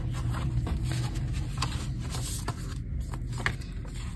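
Paper and card rustling and scraping as an album's photobook pages and a stiff card insert are handled and flipped, with small sharp clicks of card on card.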